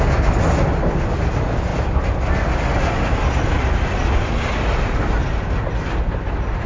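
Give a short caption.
Freight train of flatcars loaded with containers rolling past: a steady rumble of steel wheels on rails, with a few brief knocks along the way.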